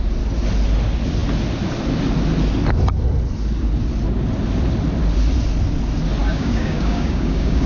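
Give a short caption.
Wind buffeting the microphone over the steady run of a sportfishing boat's engines and the churning wake at its stern.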